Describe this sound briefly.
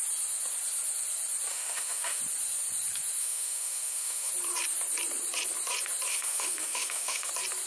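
A steady, high-pitched insect chorus.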